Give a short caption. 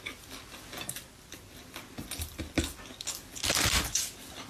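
Someone eating a crisp cracker (krupuk), with loud crunching bites in irregular bursts and quieter chewing between.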